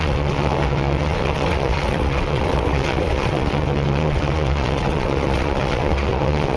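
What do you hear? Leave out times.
Funicular car running downhill along its rails: a steady rumbling, rattling running noise with a steady low hum underneath.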